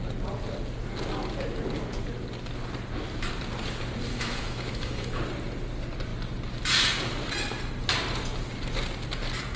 Taoyuan Station, 桃園市 Taiwan - At the station platform
At the station platform, Station broadcast message sound, Luggage, lunar New Year, birds sound
Binaural recordings, Sony PCM D100+ Soundman OKM II